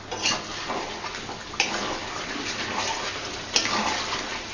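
Duck curry sizzling in its own rendered fat in a kadai as it is stirred, with two sharp knocks of the spatula. The melted fat has risen as oil, the sign that the kosha stage of frying the masala is nearly done.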